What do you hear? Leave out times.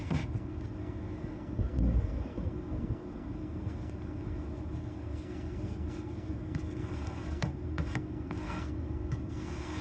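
Plastic squeegee dragged across the wet epoxy pore-fill coat on a guitar back.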